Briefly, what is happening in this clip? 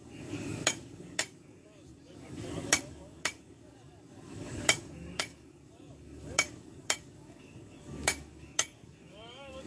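Blacksmith's hammer striking hot steel on an anvil while forging a leaf.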